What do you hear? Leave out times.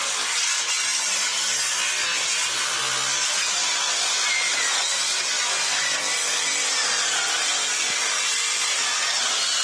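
Handheld power tool cutting into an old wooden subfloor from below.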